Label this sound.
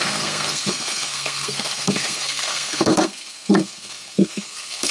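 hammer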